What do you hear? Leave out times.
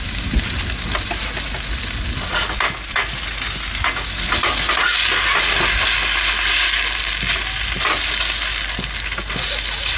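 A burger patty sizzling in a frying pan, a steady hiss.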